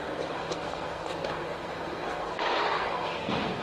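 Tennis ball knocks echoing in a large indoor tennis hall. A sharp knock comes about two and a half seconds in and rings on in the hall, then a duller thump follows about a second later, over faint scattered taps and a low steady hum.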